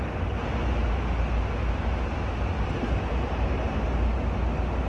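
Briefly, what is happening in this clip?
Airliner cabin noise in flight: a steady, unchanging rush of engine and airflow noise, strongest in the deep bass.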